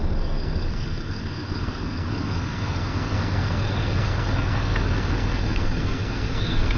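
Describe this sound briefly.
Pickup truck driving on a gravel road.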